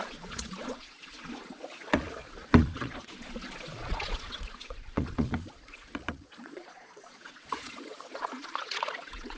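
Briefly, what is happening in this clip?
Canoe paddles dipping and pulling through calm water, an uneven series of splashes and drips from the strokes.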